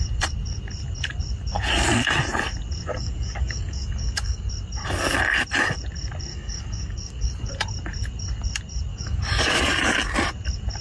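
Crickets chirping steadily in a fast pulsing rhythm, about five pulses a second. Over them come three loud wet slurping, munching bursts of a person biting into a juicy red-fleshed dragon fruit, with a few sharp clicks between them.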